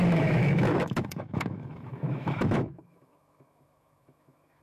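An RC car's motor whining at speed over loud tyre and road noise, then breaking up into several sharp knocks and clatters as the car crashes and tips over, going suddenly quiet about three seconds in.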